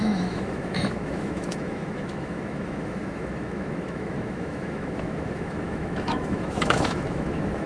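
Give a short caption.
Pickup truck driving slowly on a gravel forest road, heard from inside the cab: a steady rumble of engine and tyres on gravel with scattered knocks.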